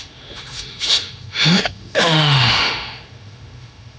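A man sighing: a sharp breath about a second in, then a long voiced sigh of nearly a second that falls steadily in pitch.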